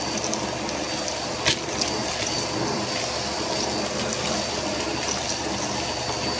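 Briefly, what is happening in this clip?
Vacuum cleaner running steadily while vacuuming a floor, with a few sharp clicks along the way.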